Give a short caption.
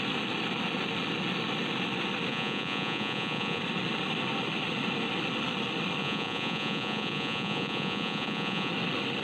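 Gas brazing torch flame burning steadily against the copper pipe joints of a refrigerator compressor, a constant rushing noise.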